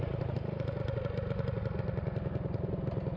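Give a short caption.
Mini bike engine running steadily while the bike is ridden, a dense rapid firing patter with little change in pitch.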